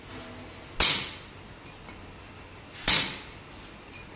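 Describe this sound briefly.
Hand hammer striking a long steel rod set into a tractor transmission housing.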